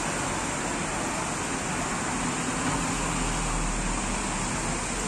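Steady rush of a roundabout fountain's spraying water jets mixed with road traffic, with a car passing about two and a half to four and a half seconds in.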